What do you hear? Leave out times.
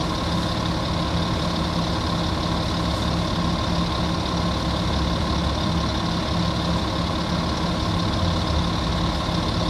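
Volvo D10A-245 diesel engine of a Volvo Olympian double-decker bus idling steadily.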